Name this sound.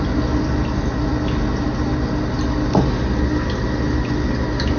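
room tone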